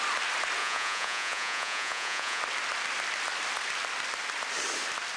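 Large seated audience applauding, many hands clapping steadily, easing a little near the end.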